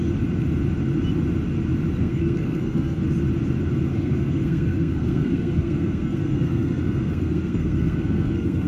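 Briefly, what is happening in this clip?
Steady cabin drone inside a Boeing 737-800 climbing after takeoff: its CFM56-7B turbofans and the airflow give an even low rumble, with a faint steady whine above it.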